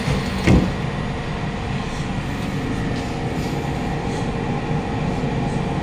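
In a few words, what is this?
train door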